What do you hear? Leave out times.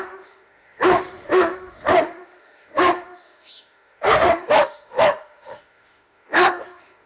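Irish wolfhound barking repeatedly: dozens of loud, sharp barks, many in quick runs of two to four, with short pauses between the runs.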